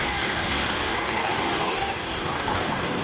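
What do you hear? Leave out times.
An engine idling steadily.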